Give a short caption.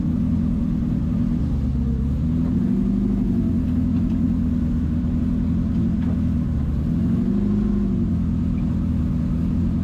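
Engine of a Toyota FJ40-based trial buggy heard from inside its open cab, running at low revs that rise and fall in short swells several times.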